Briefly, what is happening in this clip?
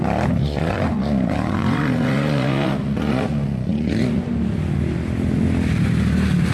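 Racing ATV (quad) engines revving hard, rising and falling in pitch, as the quads ride through a muddy creek-bed section of the course.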